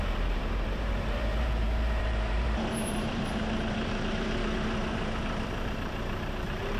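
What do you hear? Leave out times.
A car's engine and road noise as it drives slowly, the engine note rising and falling with speed and gear changes over a steady rumble.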